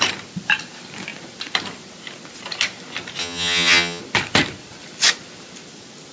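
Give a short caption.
Aluminium tubes and plastic fittings of a Folbot Citibot folding-kayak frame clacking and clicking as they are handled and fitted together, in irregular sharp knocks.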